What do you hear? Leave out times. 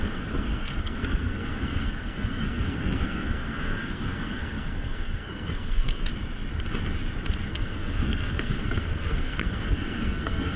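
Wind buffeting an action camera's microphone on a moving bicycle, over a steady low rumble of riding along asphalt.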